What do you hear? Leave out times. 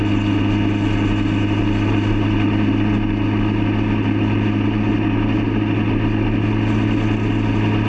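Motorcycle engine running steadily at cruising speed, recorded on the bike itself.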